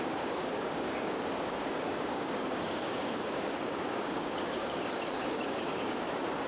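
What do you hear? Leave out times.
Mountain stream rushing steadily over a small waterfall onto rocks, with small birds chirping and trilling now and then above the water noise.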